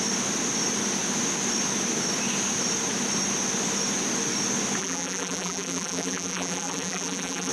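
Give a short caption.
Steady chorus of insects: one continuous high-pitched drone that holds level throughout.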